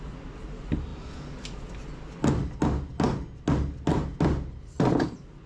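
A hammer striking transfer-case parts: a light knock about half a second in, then seven hard blows in quick succession, each with a short ring.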